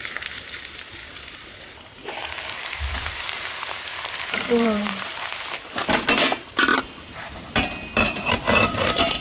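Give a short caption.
Shredded-potato pancake sizzling in oil in a frying pan.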